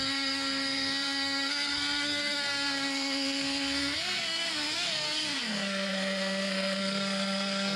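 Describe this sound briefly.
Picco nitro glow engine of a Serpent Cobra 4WD buggy idling on its first run-up, the glow igniter still on the plug.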